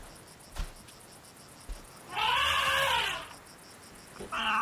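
Young desert elephant calling: a squealing call about halfway through that rises and falls in pitch, then a second, steadier call near the end. It is a contact call to find the separated family. A few soft thuds of footfalls come before the first call.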